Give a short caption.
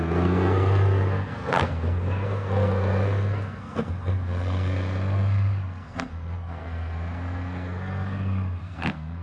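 Diesel semi tractor hauling a loaded dump trailer pulling away and accelerating through the gears, the engine note climbing and dropping back at each shift, with four sharp knocks along the way. It grows quieter as the truck moves off down the road.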